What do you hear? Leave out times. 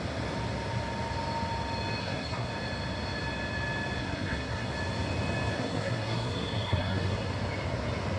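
TasRail diesel locomotives led by TR06 approaching with a train, a low engine drone growing steadily louder over the wash of surf on the beach.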